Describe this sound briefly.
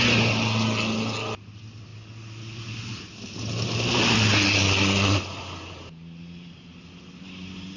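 Off-road race cars driving past one after another on a dirt track: three pass-bys, each engine running hard with tyre and gravel noise, growing louder as it nears. The first two break off abruptly.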